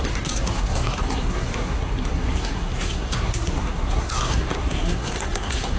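Close-up biting and chewing of fresh strawberries: a run of scattered short wet clicks and smacks over a steady low hum.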